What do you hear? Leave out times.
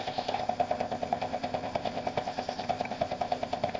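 Handmade model saddle steam engine running steadily, with a rapid, even mechanical beat.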